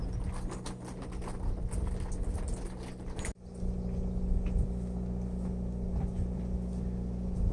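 Low wind rumble on the microphone over a steady mechanical hum, with many light taps and clicks during the first half. The sound drops out for an instant just before the middle.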